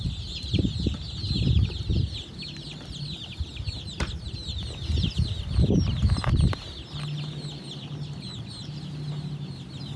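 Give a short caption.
Many chicks cheeping nonstop in quick, high-pitched peeps over a low steady hum.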